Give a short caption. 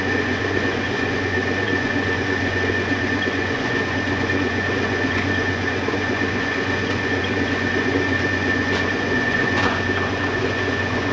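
Homemade sand muller switched on through a microwave-oven controller.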